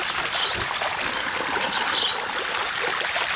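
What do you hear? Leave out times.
Water pouring steadily from the open end of a metal pipe and splashing.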